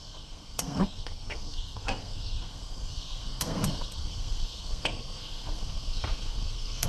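The three burners of a Weber Genesis II E-310 propane gas grill are lit one after another. Knob and igniter clicks come about three times, each followed by a short soft thump as a burner catches. Crickets chirp steadily underneath.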